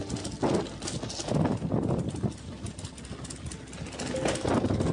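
Electric scooter ridden over a rough dirt lane: an irregular rumble and rattling as it jolts over the ruts. A steady tone joins about two-thirds of the way through.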